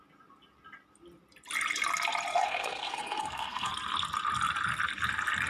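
Blended raw mango juice poured in a steady stream into a tall drinking glass, starting about two seconds in. The pitch of the filling glass rises as it fills.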